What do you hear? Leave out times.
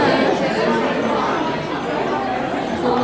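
Crowd chatter: many voices talking at once, with no single voice clear enough to follow.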